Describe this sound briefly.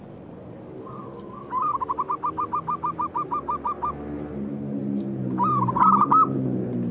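Zebra dove (perkutut) cooing.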